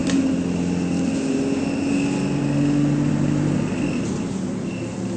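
Bus running noise heard from inside the passenger saloon: a steady engine and drivetrain drone whose pitch shifts a little, with a thin high whine over it. A sharp click about a third of a second in.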